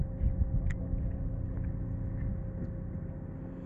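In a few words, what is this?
boat engine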